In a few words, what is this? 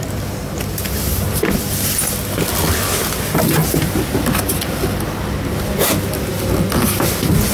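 van cab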